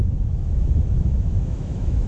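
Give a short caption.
Wind buffeting the microphone.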